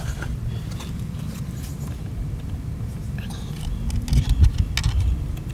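Small clicks and rustles of hands handling wires and a sensor lead at battery terminals, busiest about two-thirds of the way in, over a steady low rumble.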